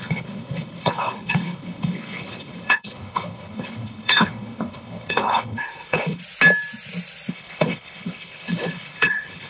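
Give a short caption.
A spoon stirring and scraping chopped ginger frying in oil in a wide metal pan, with repeated clinks against the pan that ring briefly, over a low sizzle.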